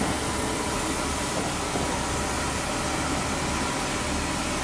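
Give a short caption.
Railway train at a station platform.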